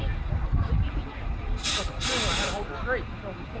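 Voices of people talking in the background, with wind rumbling on the microphone and two short bursts of hiss about two seconds in.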